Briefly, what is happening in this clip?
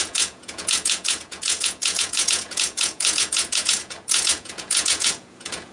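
Sears Best Corrector electric typewriter (built by Brother) being typed on: quick runs of sharp typebar strikes over the motor's steady hum.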